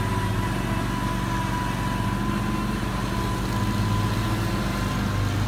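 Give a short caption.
Scag Cheetah zero-turn mower with a 34-horsepower engine running steadily while cutting grass, a steady high whine over the low engine note.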